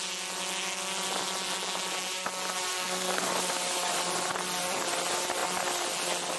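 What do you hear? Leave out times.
Multirotor drone's motors and propellers running steadily, heard close up: a loud buzzing whir made of several tones that waver slightly in pitch as the motors adjust.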